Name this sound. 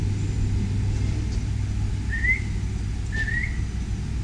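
outdoor ambience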